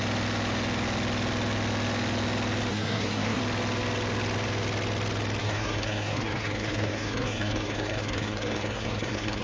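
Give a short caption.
Diesel engine of a 1978 Versatile 900 four-wheel-drive tractor running loud and steady under load as the tractor pushes snow with a front blade.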